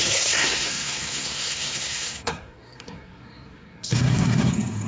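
Water running from an old metal bathroom tap, a steady hiss that cuts off abruptly about two and a half seconds in. About four seconds in comes a brief, loud, low buzzing rattle with rapid pulses, which then fades.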